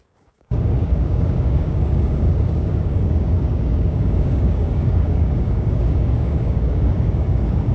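Steady low rumble of a truck driving on a rough dirt road, which cuts in suddenly about half a second in after a few faint sounds.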